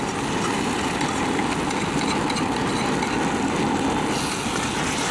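Steady rushing roar of a gas burner under a steel pan of sauce, with faint crackling from the pan.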